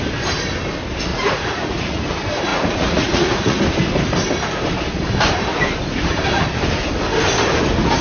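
Coal train cars rolling past close by, the steel wheels clacking over the rail joints at irregular intervals over a steady rumble. Near the end it grows louder as a diesel locomotive in the consist comes alongside.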